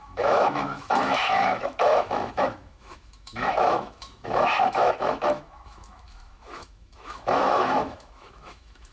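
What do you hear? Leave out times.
A man's voice altered by a Transformer-costume voice changer and played through a small portable speaker, in several phrases with short pauses between them.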